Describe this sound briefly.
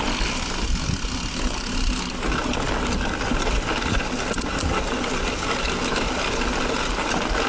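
Mountain bike being ridden on a trail: a steady rushing noise of tyres and air, with rattling clicks and a few heavy low thumps as the bike goes over bumps.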